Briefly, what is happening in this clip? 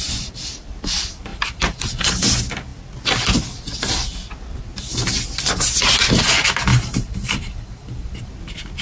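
Origami paper being handled and folded by hand.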